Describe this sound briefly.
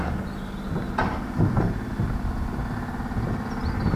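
Footsteps on timber scaffold boards.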